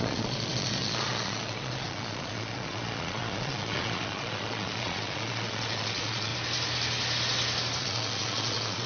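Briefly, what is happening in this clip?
Rivet hammer generator running steadily, a constant low hum under a broad mechanical hiss.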